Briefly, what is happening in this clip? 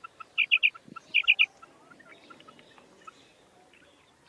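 Female common quail calling: short, high call notes repeated over and over.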